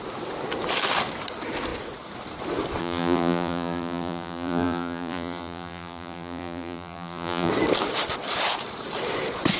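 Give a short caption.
Rocks being picked up and handled by hand in leaf litter and granular snow: a handful of sharp stony clicks spread out, with soft rustling of dry leaves, pine needles and snow between them.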